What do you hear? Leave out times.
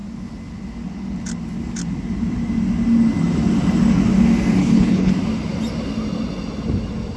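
Diesel locomotive D744 passing close at low speed.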